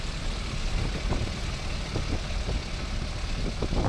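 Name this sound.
vehicle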